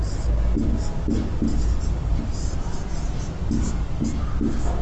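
Marker pen writing on a whiteboard: a run of short squeaky strokes and light taps as a word is written, in two clusters, about half a second in and again near the end.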